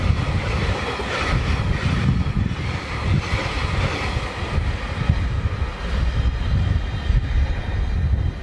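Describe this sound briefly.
Freight train of Taki tank wagons rolling past close by: a heavy low rumble with repeated clacking of wheels over rail joints.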